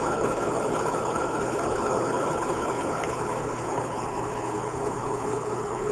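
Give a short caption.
CNC milling machine running a carving program, its spindle and cutter making a steady mechanical hum with several held tones.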